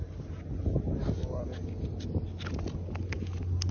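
Indistinct voices over a steady low hum, followed by several short, sharp taps in the second half.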